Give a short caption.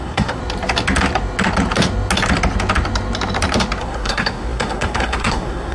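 Typing on an Apple Keyboard II: quick runs of plastic key clicks broken by short pauses between words and lines, with a few louder single key strokes.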